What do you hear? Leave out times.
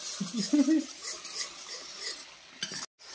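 A steel ladle stirring and scraping a thick masala in an iron kadai, which sizzles over a wood fire.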